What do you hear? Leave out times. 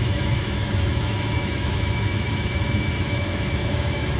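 Gas furnace motor running with a steady hum after the burners have shut off.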